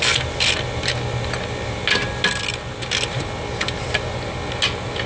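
Hand ratchet clicking in short irregular runs as the wheel's lug nuts are run down onto the studs.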